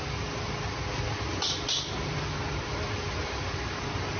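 Busy street background noise: a steady low rumble, with two sharp clacks in quick succession about one and a half seconds in.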